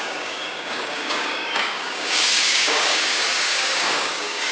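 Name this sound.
metro train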